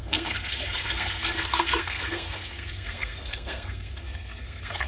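Juice pouring from a large plastic bottle into a plastic pitcher. It starts a moment in, is loudest over the first couple of seconds as the stream hits the pitcher, then runs on more quietly.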